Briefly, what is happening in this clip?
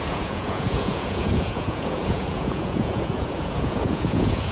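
Wind buffeting the microphone in irregular gusts over the rush and splash of water alongside a moving boat.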